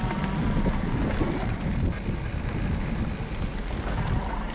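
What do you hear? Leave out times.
Mountain bike rolling over a gravel and dirt trail: steady tyre rumble and rattle with wind noise on the bike-mounted microphone.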